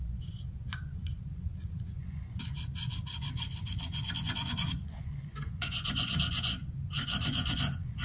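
A KME diamond sharpening plate rasping along a Benchmade Mini Barrage's steel blade in hand strokes in a guided-angle jig. There is one long stroke about two and a half seconds in, then three shorter, louder strokes near the end.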